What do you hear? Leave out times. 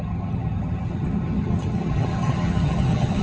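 Chickens clucking over a steady low rumble.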